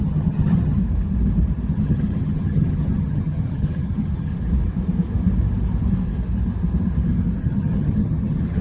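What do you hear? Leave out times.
Steady low rumble of a moving passenger train carriage running along the track, heard from inside the carriage.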